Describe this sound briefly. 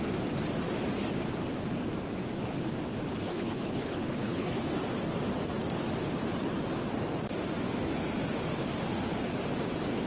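Ocean surf breaking on a rocky sand beach: a steady wash of noise, mixed with wind.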